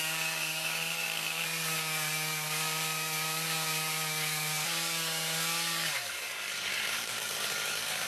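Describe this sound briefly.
Stihl two-stroke chainsaw in a chainsaw mill ripping lengthwise through an oak stump. The engine is held at full throttle over a harsh rasp of chain cutting wood. Its note dips briefly as it takes the load.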